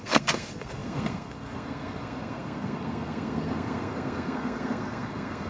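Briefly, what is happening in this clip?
Passenger seat of a car being tipped forward.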